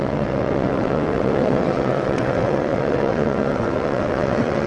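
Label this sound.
truck engine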